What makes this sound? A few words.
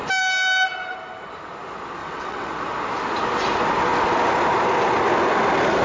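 freight train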